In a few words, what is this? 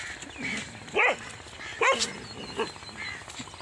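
dog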